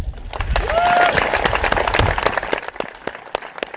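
Audience applauding, dense clapping that starts about half a second in and thins to scattered claps near the end. About a second in, one voice in the crowd gives a brief rising call.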